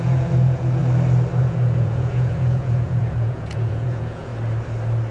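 Four Extra 330LX aerobatic planes' six-cylinder Lycoming piston engines and propellers at full takeoff power, a steady low drone that slowly fades as the formation lifts off and climbs away.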